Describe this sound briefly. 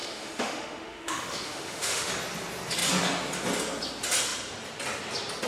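Sprout packing machine running, with irregular metallic knocks and clatter from its stainless-steel conveyors and feed trays.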